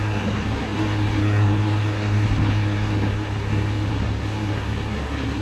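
A steady low mechanical hum with a faint hiss.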